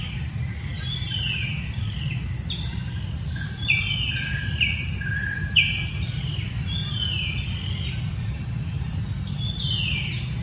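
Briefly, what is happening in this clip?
Small birds calling.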